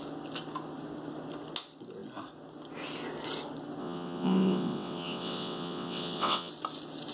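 Eating and handling noises at a table: a few sharp clicks and taps over a low room hum, with a short hummed voice sound about four and a half seconds in.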